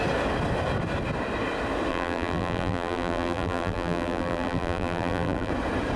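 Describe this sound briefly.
Freight cars of a CSX manifest train rolling past.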